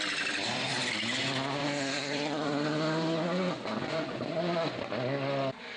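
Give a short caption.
Rally car engines at full throttle on a gravel stage, the revs climbing and dropping again and again through gear changes and corners.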